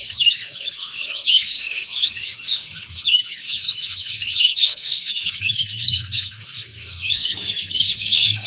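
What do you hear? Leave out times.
Many small birds chirping continuously, a dense overlapping twitter with no pause.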